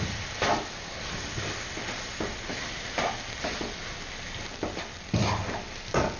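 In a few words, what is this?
frying food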